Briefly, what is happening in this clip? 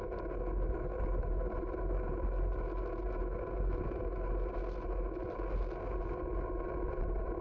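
Wind buffeting the microphone and tyre rumble from a bicycle riding over asphalt, loud and continuous, with a steady hum running underneath.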